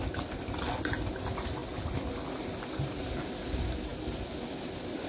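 Carbonated soda fizzing and sloshing faintly in a plastic bottle of Mountain Dew Zero as it is held and tilted, with a light click from the bottle about a second in.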